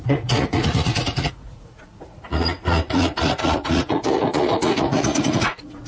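Rusted metal parts of a rotary grater scraping and grating against each other as it is taken apart, in two bouts of rapid, scratchy metal-on-metal rasping, the second about three seconds long.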